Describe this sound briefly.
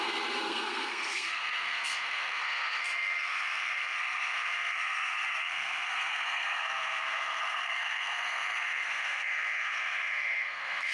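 Radio-controlled 8x4 concrete mixer truck driving, its motor and drivetrain running steadily.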